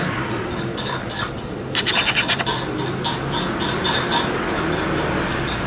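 Light scratching and small metallic clicks and taps as a small coffee tool is worked at the grinder's dosing cup, densest about one and a half seconds in.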